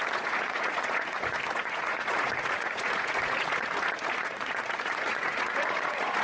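Large theatre audience applauding at a curtain call: dense, sustained clapping from many hands.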